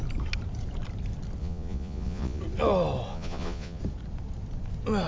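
Low steady wind rumble on the microphone with a few light clicks of handling. Two short pitched sounds fall steeply in pitch, one about two and a half seconds in and one near the end.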